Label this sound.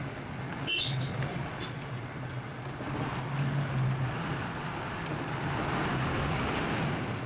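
traffic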